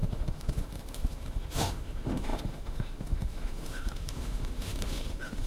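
Water from a garden hose trickling and dripping into the bottom tray under a seed flat, bottom-watering it, with faint scattered ticks and one brief louder noise about one and a half seconds in.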